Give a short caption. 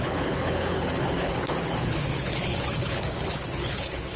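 Road traffic passing, its engine and tyre rumble slowly fading.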